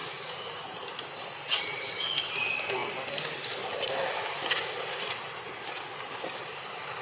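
Steady high-pitched drone of insects, with two sharp clicks between a half and one and a half seconds in and a few brief faint chirps just after.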